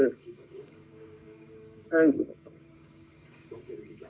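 Mostly speech: a man says 'ok', then about two seconds later a voice counts 'un' over a call. A faint, steady high-pitched tone runs underneath.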